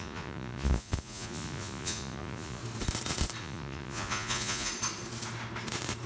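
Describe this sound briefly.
Welding-shop noise: a steady electrical hum under a hiss that swells and drops off in stretches.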